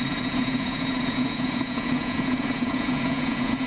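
Lightning LS-218 electric motorcycle running: a steady high-pitched whine over a low hum, with no exhaust note and no change in pitch.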